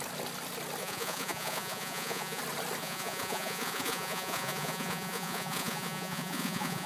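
Backed-up sewage water gushing from a just-cleared sewer pipe into a flooded trench, a steady rushing flow that slowly grows louder as the clog lets go. An engine hum comes up near the end.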